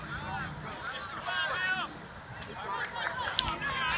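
Distant voices shouting and calling out encouragement, several overlapping, with no words clear.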